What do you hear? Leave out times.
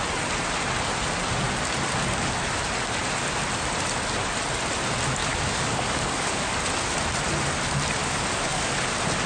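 Steady rain: an even hiss with a few scattered light ticks.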